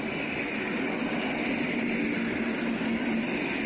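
EN57 electric multiple unit passing close by: a loud, steady rumble of wheels on the rails with a hum, growing louder over the first second.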